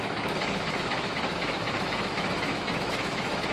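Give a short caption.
A boat engine running steadily, with an even rush of churned water.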